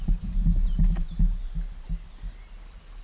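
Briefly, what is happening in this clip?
Dull knocks and bumps against a plastic sit-on-top kayak's hull as the angler shifts his weight and works over the side.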